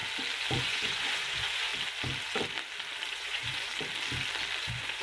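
Sliced onions sizzling in a kadai with a tempering of mustard seeds and dals, stirred with a wooden spatula. The spatula scrapes and knocks on the pan at irregular intervals over a steady frying hiss.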